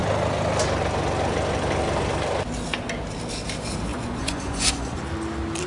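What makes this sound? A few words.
hand tool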